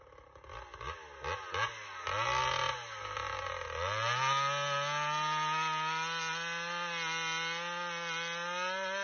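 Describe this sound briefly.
Homelite two-stroke chainsaw running with its muffler removed: idling, blipped a few times.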